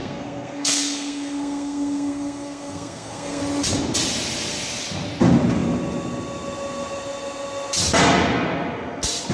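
Automatic silage bagging machine running through a packing cycle: a steady motor hum broken by about five sudden hissing blasts that fade off over a second or so, as its pneumatic actuators work and vent air.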